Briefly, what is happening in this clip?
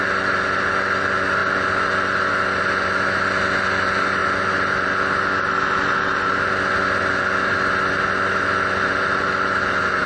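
Paramotor engine and propeller droning steadily at cruise power in flight.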